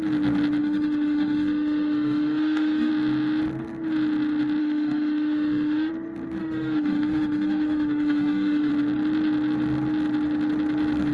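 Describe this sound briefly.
Loader engine running steadily under work.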